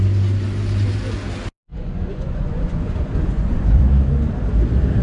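Low, uneven outdoor rumble, with a brief complete dropout to silence about one and a half seconds in where the recording cuts.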